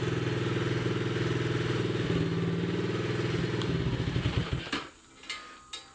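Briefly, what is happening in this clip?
2015 Coolster 125cc ATV's single-cylinder four-stroke engine idling steadily.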